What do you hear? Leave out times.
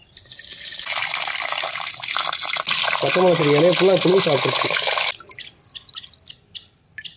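Wash water poured off cauliflower florets in a clay pot onto a potted chilli plant.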